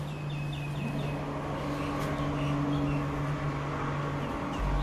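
A bird chirping a quick run of about six short high notes in the first second or so, then a few scattered single chirps, over a steady low hum.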